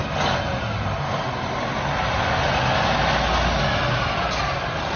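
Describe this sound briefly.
Heavy diesel truck engine running steadily.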